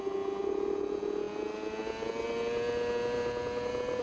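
Racing sportbike's engine heard onboard, accelerating hard, its note climbing steadily through a gear. It dips briefly with an upshift near the end, then pulls on.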